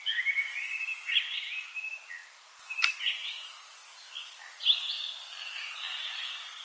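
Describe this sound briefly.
Distant black grouse lek: a continuous chorus of males' bubbling and calling, many overlapping voices.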